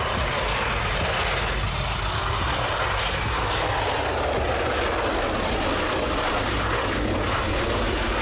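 Twin Rolls-Royce BR710 turbofan engines of a Gulfstream G550 jet running with a steady, loud rushing noise as it rolls out along a wet runway after landing. The sound cuts off abruptly near the end.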